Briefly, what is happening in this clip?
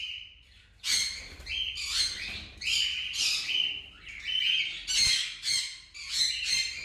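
A flock of caged jumbo budgerigars chattering, with dense overlapping chirps and squawks.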